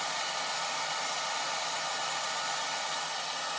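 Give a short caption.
Small bench lathe running steadily while a turning tool cuts an ebonite rod down.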